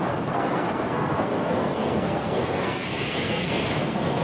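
Embraer 190 jet taxiing, its twin turbofan engines giving a steady rushing roar at low taxi power, with wind on the microphone.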